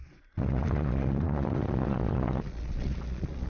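Wind rushing over the helmet camera's microphone on a mountain bike riding down a forest trail, with the rolling and clattering of the bike over the ground. It cuts in suddenly under half a second in, is loudest for about two seconds, then drops to a lower steady rush.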